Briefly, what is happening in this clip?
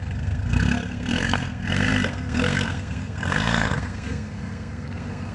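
Mercedes-AMG A45's turbocharged four-cylinder idling.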